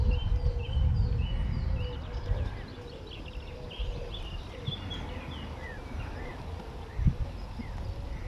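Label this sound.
horse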